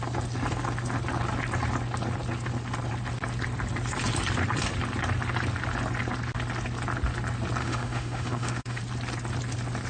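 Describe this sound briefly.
Soy-braised chicken stew boiling hard in a stainless steel pot: a dense, steady crackle of bubbling over a constant low hum.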